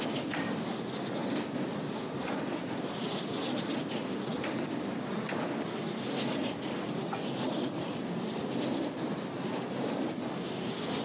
Bouin, France - Wind turbine Back
Prise de son depuis l'arrière de l'éolienne cette fois.
Back of a Spinning wind turbine.
/zoom h4n intern xy mic